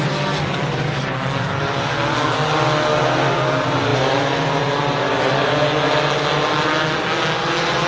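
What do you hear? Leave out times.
A field of dirt-track stock cars racing around the oval, their engines revving and droning together.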